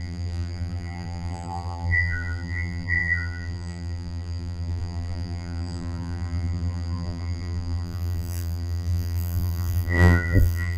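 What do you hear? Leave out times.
Insects buzzing steadily in a high, even tone.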